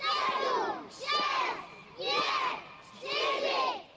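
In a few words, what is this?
crowd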